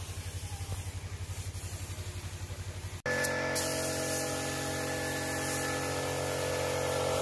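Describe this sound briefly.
A workshop air compressor for spray finishing, running with a steady hum.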